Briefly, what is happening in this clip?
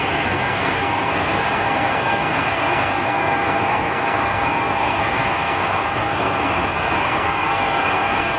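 Vickers VC10's four rear-mounted Rolls-Royce Conway jet engines running with a steady whine.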